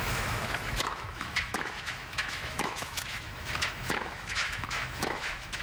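Tennis rally: a string of sharp pops as the rackets strike the ball back and forth, with ball bounces among them.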